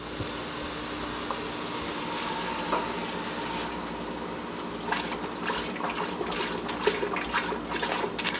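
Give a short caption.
Cold stock pouring into a stock pot onto the raw consomme raft of ground beef, vegetables and egg whites.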